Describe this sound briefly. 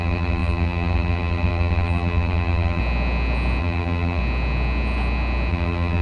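A standing New Jersey Transit commuter train's onboard equipment running: a steady electrical hum with fixed high-pitched whines over a low drone.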